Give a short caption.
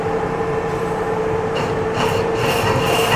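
Metal lathe taking a heavy roughing cut on a 10-inch bar of 1045 steel: the steady hum and tone of the spindle and cut, with chips coming off the work.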